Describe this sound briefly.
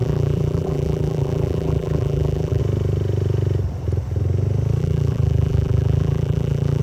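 Motorcycle engine running steadily while riding, heard from on board.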